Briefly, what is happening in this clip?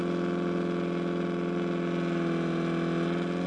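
Portable fire pump's engine running hard, driving water through the attack hoses to the nozzles.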